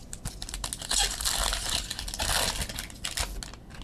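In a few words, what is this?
foil wrapper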